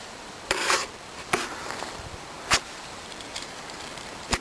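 Handling noise on a small handheld camera: a brief rub about a second in, then a few sharp clicks and taps spread through, over a steady hiss.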